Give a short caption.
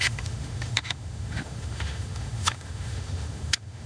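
Hand tools clicking and scraping against metal while working loose a diesel injector on the engine's cylinder head. The clicks are short and irregular, over a steady low hum.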